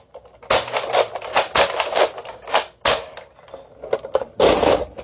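A quick, irregular run of sharp clicks and clatters close to the microphone, with the loudest cluster near the end.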